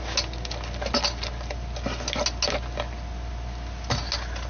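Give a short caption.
Slime being stirred and worked in a stainless-steel mixing bowl, with utensils and hands clinking and knocking against the metal.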